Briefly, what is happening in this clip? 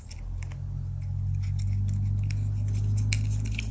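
Hex driver turning an M3x10 socket head cap screw into a 3D-printed plastic motor-mount cover.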